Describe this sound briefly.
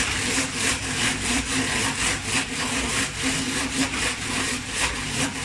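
Rotary die cutting machine running while it die-cuts double-sided tape. It makes a fast, even, repetitive clatter that holds steady throughout.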